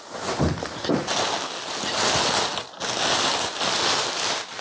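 Plastic wrapping crinkling and rustling while a wrapped bassinet carrying case is pulled out of a cardboard box, with two knocks about half a second in.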